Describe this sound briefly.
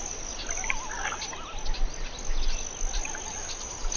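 Evening lakeside ambience of distant calling wildlife.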